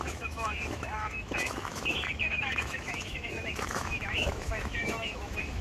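Small birds chirping and chattering in a run of short, high calls.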